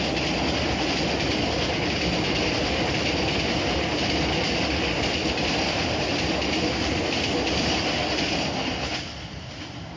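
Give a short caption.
Passenger coaches of a train rolling past close by, loud and steady on the rails.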